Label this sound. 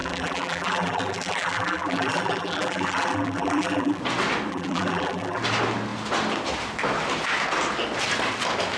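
footsteps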